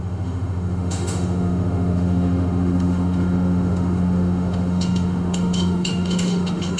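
A motorcycle spoke nipple being turned by hand onto a steel spoke's threads, giving a run of light metallic clicks in the last few seconds, over a steady low hum.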